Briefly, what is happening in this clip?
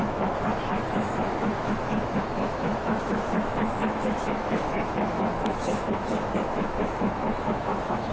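A train hauled by a Black 5 steam locomotive running along the line.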